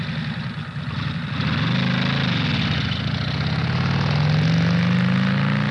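Vehicle engine revving up and down. Its pitch climbs about one and a half seconds in, dips, then climbs again to a peak about four and a half seconds in before easing off near the end, with a steady rushing noise above it.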